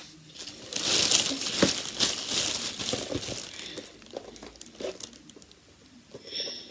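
Thin plastic carrier bag rustling and crinkling as boxed toys are pulled out of it, mostly in the first half, then fainter.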